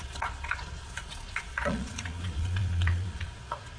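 Dried guajillo chilies frying in hot oil in a saucepan, giving off scattered, irregular small pops and crackles. A brief low hum comes in just after the halfway point.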